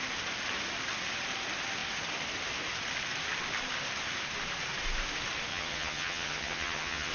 Calgary International Airport, Calgary, AB, Canada - Fountain in Arrivals Hall
Fountain in Arrivals Hall. Recorded with Zoom H4N.